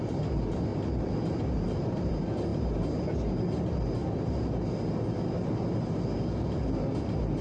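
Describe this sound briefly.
Steady rumbling road and engine noise of a vehicle being driven, unchanging in level.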